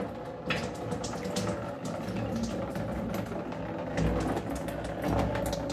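Water trickling and splashing irregularly from the dragon-head spouts of a small wall fountain, with the fountain pump humming steadily underneath. The streams are weak, which the owner takes as a sign that a higher-pressure pump may be needed.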